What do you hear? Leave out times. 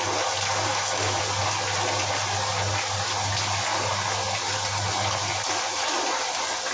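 Sabudana tikkis deep-frying in hot oil in a kadhai: a steady sizzle with scattered small crackles and pops. A steady low hum runs underneath.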